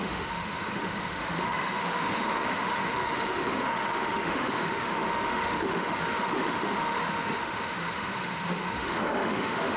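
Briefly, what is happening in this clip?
Kintetsu electric train running at speed through a tunnel, heard from inside the front car: a steady loud rush and rumble of wheels on rail.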